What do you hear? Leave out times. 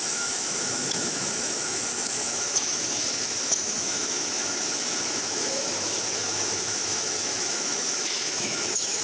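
Bottle conveyor and automatic carton-packing machinery running: a steady high hiss and hum.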